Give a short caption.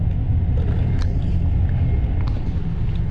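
Steady low rumble of a shrimp trawler's engine and machinery.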